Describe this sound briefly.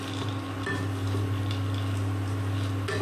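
Wooden spatula stirring a heap of mixed dry fruits, nuts and seeds being roasted in a ceramic-coated pan, with irregular scrapes and knocks of the spatula against the pan.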